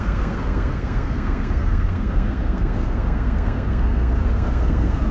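City street traffic: a steady low rumble of passing cars and engines with a haze of road noise.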